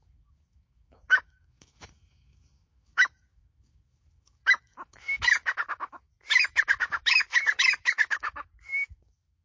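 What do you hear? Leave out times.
Grey francolin calling.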